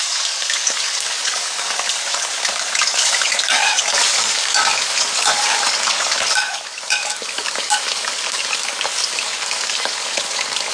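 Raw chicken gizzards sizzling as they are slid into hot oil in a wok, a dense sizzle full of sharp crackles and pops. The sizzle eases a little about halfway through as more pieces settle in the oil.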